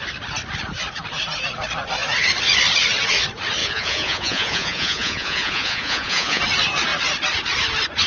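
A crowd of park birds (mute swans, gulls and pigeons) calling and jostling close by, loudest about two and a half seconds in.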